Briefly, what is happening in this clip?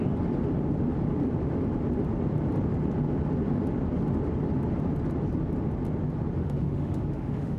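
Cabin noise of an Airbus A330 on its landing rollout, spoilers up.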